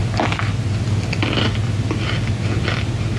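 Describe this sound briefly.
Chunks of packed cornstarch crunching and crackling in short, scattered bursts.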